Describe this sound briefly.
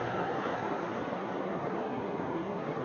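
Storm surf breaking on a sandy beach: a continuous rush of waves, rising and falling gently, with wind blowing across the microphone.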